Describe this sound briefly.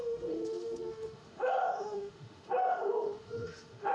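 A dog gives one long falling howl.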